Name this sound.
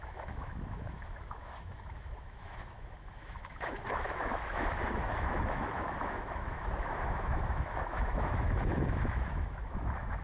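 water splashing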